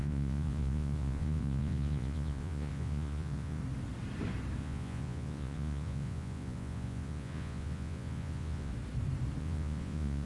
Soundscapes > Urban
Splott - Distant Industry Flies Rumbles - Splott Beach
wales, fieldrecording, splott